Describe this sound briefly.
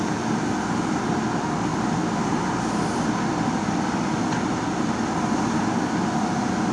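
JCB backhoe loader's diesel engine running steadily under load as the backhoe digs, with a few faint clicks over it.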